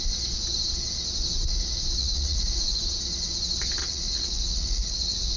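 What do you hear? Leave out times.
Steady chorus of night insects trilling, a continuous high-pitched sound, over a low uneven rumble.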